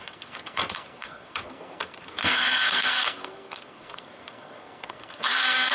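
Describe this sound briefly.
Clicks, taps and knocks of plastic and metal laptop parts and small hand tools being handled during a laptop teardown.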